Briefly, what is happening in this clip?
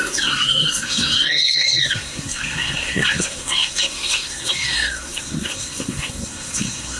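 African wild dogs giving their high-pitched, bird-like twittering calls, the excited social chatter of a pack gathered together.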